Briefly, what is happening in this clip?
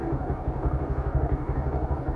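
Motorcycle engine idling steadily, a small engine with an even, regular beat.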